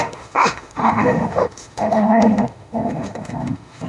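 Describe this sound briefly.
Young Rottweiler growling and grunting in short, uneven bursts while mouthing and tugging at a large stick, with two short sharp sounds.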